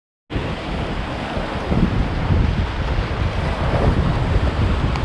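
Surf washing against the rocks of a jetty, mixed with wind buffeting the microphone, a steady low noise with no let-up. Silence for a moment at the very start.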